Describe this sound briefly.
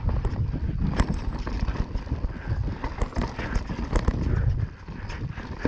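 Mountain bike descending a rough dirt and gravel trail at speed: tyre rumble and wind buffeting the rider's camera microphone, with frequent rattling clatter and knocks from the bike over the bumps.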